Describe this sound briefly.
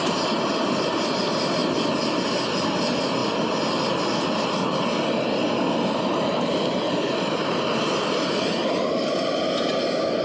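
Trangia stove's gas-converter burner running full under a pan of water as it heats to a rolling boil: a steady burner roar.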